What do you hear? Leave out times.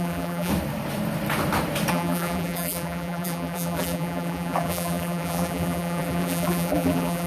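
A cooking utensil knocking and scraping against a steel wok as the pan is stirred, giving irregular clinks and clatters over steady background noise.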